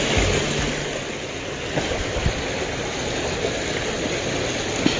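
Fast-flowing river water rushing steadily, with a few faint knocks about two seconds in and again near the end.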